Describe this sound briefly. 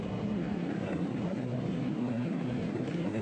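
Loud, steady motorcycle traffic noise heard from a moving motorcycle: engines running among a convoy of bikes, with no let-up or sudden events.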